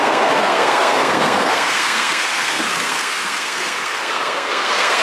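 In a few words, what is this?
waves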